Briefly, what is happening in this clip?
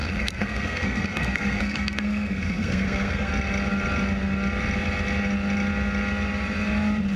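Enduro race car's engine running hard, heard from inside the stripped, caged cabin, its pitch dipping and rising again and again as the car goes around the track.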